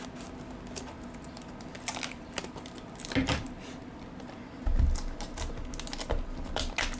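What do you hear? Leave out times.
Hands handling and opening a cardboard trading-card blaster box.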